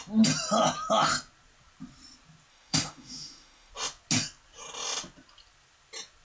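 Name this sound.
cough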